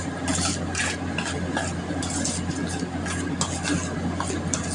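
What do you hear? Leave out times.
Steel spoon stirring and scraping a wet multani mitti (Fuller's earth) clay paste in a stainless steel bowl, with wet mouth sounds of the paste being eaten.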